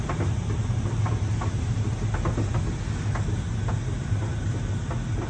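High-pressure water jets of a HydroSpray Rainmaker touch-free car wash spraying onto the car, heard from inside the cabin: a steady low rumble with scattered light ticks of water striking the glass.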